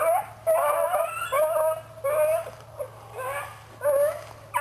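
Hound dogs baying as they run a rabbit's trail: a string of about eight short, pitch-bending calls, one every half second or so.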